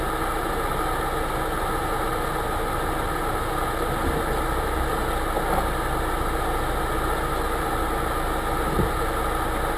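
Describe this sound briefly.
Car engine idling steadily, heard from inside the cabin while the car stands still.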